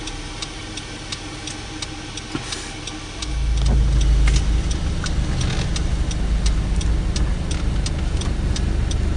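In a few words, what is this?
car engine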